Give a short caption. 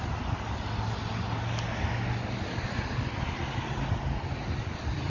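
Road traffic passing on a city street: a continuous low rumble of car engines and tyres.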